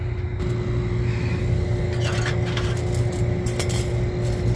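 A few light clinks and taps of objects being handled, over a steady low hum.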